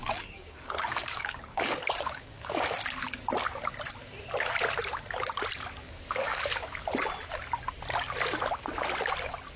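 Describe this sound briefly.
Lake water lapping and splashing in quick, irregular small splashes.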